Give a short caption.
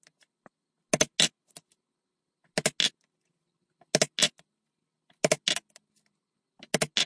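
Mallet striking a hand punch through leather on a poly cutting board, punching holes.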